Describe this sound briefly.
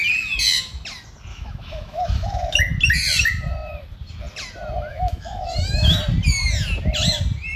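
Birds chirping and whistling: many short, quick calls that overlap and sweep up and down in pitch throughout.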